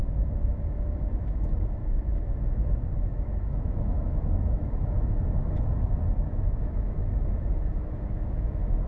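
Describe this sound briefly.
In-cabin driving noise of a 2002 BMW E39 520i, a straight-six with a five-speed manual, under way: steady heavy engine and road rumble.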